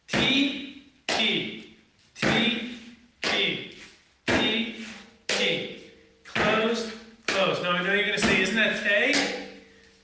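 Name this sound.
hand drum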